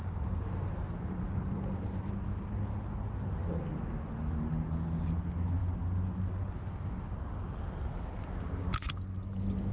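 An engine running steadily nearby, a low hum whose pitch drifts slightly. A single sharp click comes about eight and a half seconds in.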